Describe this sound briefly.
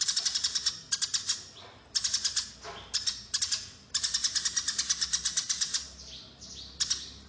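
Eurasian tree sparrow giving its rolling, fighting-style chatter.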